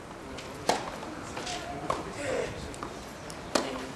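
Two sharp strikes of a tennis racket on the ball, about a second in and again near the end.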